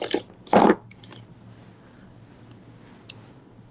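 Small hard makeup items clacking as they are handled and set down: a soft pair of clicks just after the start, one sharper, louder clack under a second in, then a few faint ticks and a single brief high tick about three seconds in.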